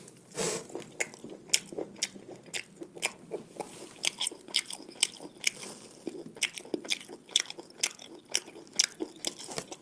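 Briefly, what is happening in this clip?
Close-miked chewing and biting of a person eating jeera rice and fried buffalo tongue: a steady run of irregular wet smacks and small crunchy clicks.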